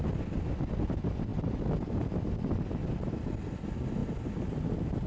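Steady wind rush on the microphone over the engine and road noise of a motorcycle cruising at highway speed.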